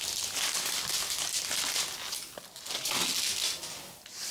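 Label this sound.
card pack wrapper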